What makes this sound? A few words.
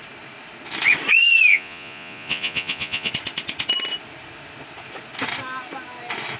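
slag chipping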